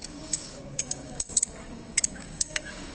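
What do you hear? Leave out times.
A table knife scraping and clicking against the inside of a small ceramic pot.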